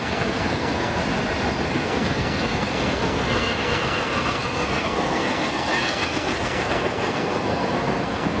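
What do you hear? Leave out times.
Long Norfolk Southern freight train of boxcars, a tank car and coal hoppers rolling past at speed: a steady, loud clatter and rumble of steel wheels on the rails.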